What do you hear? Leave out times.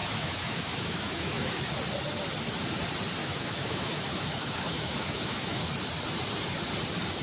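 A powerful waterfall and its fast river current rushing close by, a loud, steady noise of falling and churning water.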